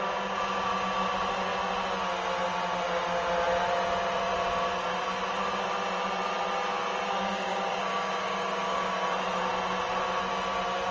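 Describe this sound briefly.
FPV quadcopter's brushless motors and propellers whining steadily in flight.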